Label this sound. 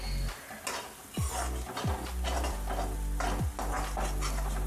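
stirring pan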